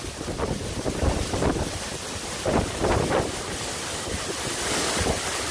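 Waterfall's steady rush of falling water, with irregular gusts of wind buffeting the microphone close to the plunge pool.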